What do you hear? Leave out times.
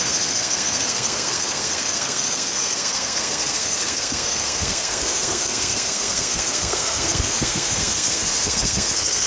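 A steady, high-pitched insect chorus.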